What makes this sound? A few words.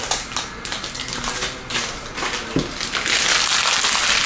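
card pack wrapper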